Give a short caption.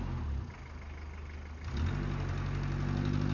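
Heavy truck's diesel engine revving hard under load, its pitch climbing slowly, as the rear dual wheels spin in loose sand under a huge boulder.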